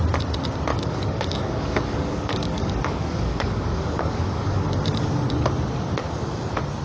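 Footsteps climbing concrete stairs: sharp clicks about twice a second, over a steady low rumble.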